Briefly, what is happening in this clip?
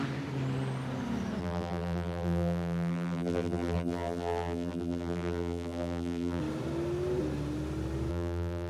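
Toyota Corolla Sport race car's hydrogen-burning 1.6-litre turbocharged three-cylinder engine running in place, its exhaust note rising and falling as it is revved several times, with steadier idling between the revs.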